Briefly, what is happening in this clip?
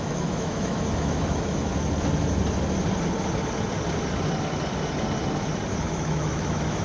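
A bus's diesel engine running steadily, heard from the back seat, with a low hum.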